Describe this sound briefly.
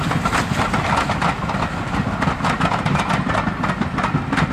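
Double-headed steam train, led by LSWR T9 class 4-4-0 No. 30120, passing with its coaches: wheels clicking over the rail joints in a quick rhythm.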